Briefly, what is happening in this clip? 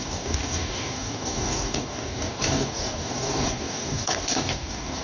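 Domestic cat purring softly as it is stroked, with the light rustle of a hand rubbing its fur.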